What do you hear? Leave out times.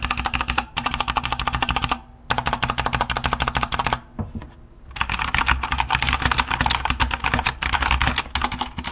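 Typing on a Corsair K70 RGB Rapidfire mechanical keyboard with Cherry MX Speed linear switches, which have no tactile bump or click: a fast, steady stream of keystrokes.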